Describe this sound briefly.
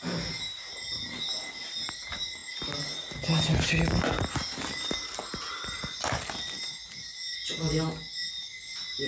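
A steady, high-pitched chorus of night insects, crickets or similar, throughout, with scattered sharp knocks and thuds of footsteps and handling on debris-strewn floors.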